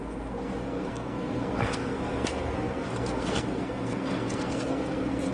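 Steady mechanical hum of a fan or motor running in a small room, with a few light clicks.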